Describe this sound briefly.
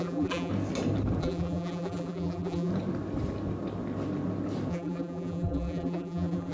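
A spatula stirring a thick chicken and potato curry in a metal pot.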